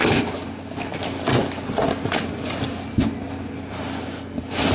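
Cardboard shipping box being opened and handled by hand: a series of short rustles and scrapes as the tape and flaps are pulled, with a sharp thump about three seconds in.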